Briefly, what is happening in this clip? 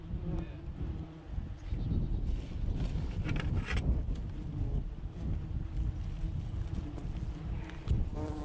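Disturbed German yellow jackets (Vespula germanica) buzzing around their opened paper nest, a steady hum of many wings.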